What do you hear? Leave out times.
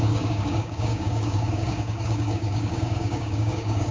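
Ford Coyote 5.0-litre V8 running at a steady idle, a loud, even engine sound that holds constant throughout.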